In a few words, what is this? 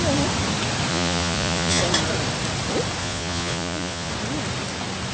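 ambient noise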